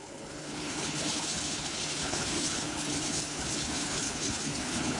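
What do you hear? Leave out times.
A train running on rails, a steady noise of wheels on track.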